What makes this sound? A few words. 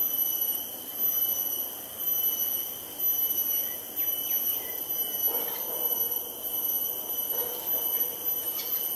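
whine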